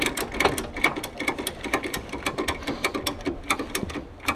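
Ratchet tie-down strap being cranked tight over a car's wheel on a transport trailer: a fast run of sharp ratchet clicks, several a second.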